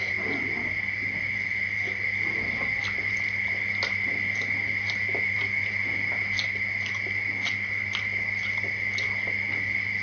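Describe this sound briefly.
Food being handled over a metal tray and a ceramic bowl.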